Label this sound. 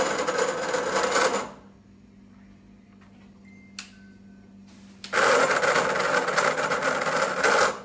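cutting machine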